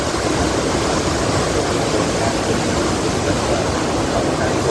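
Steady, wind-driven rain falling on trees and foliage, a continuous even rushing hiss with no let-up.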